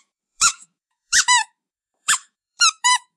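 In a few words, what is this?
squeaky toy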